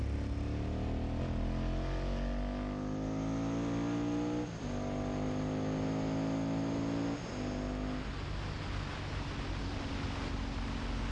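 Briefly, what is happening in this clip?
Ducati-powered classic racing sidecar's engine at full throttle, heard onboard.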